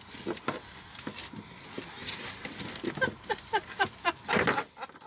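A rusty metal chain clinking and rope rustling as a tangled coil of line with chain running through it is handled and lifted. The sound comes as scattered short clicks, with the loudest burst about four and a half seconds in.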